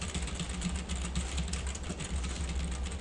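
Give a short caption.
Rapid, continuous typing on a computer keyboard, a dense stream of key clicks from random keys mashed in quick succession, over a low steady hum.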